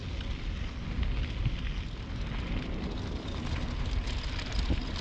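Wind rushing over the microphone of a moving bicycle, a steady low rumble and hiss, with the bike's tyre and road noise underneath.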